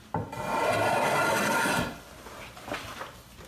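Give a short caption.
Block plane cutting a chamfer along the edge of a softwood board.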